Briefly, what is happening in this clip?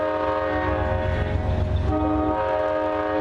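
A multi-chime diesel locomotive horn sounds the grade-crossing pattern, long, long, short, long, over the steady low hum of an idling train.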